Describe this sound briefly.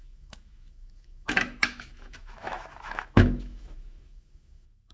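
Crisp biscuits clatter and crackle as they are handled on a plate.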